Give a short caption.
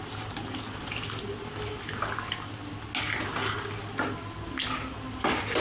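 Plastic spatula stirring a thick, wet chicken curry in a nonstick frying pan.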